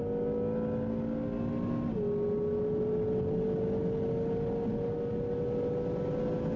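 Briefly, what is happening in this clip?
BMW M5 (F10) 4.4-litre twin-turbo V8 at full throttle, heard from inside the car, pulling hard through the gears.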